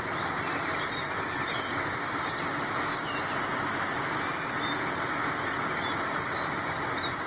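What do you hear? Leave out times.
A flock of birds chirping, many short high calls over one another, over the steady rumble of idling semi trucks.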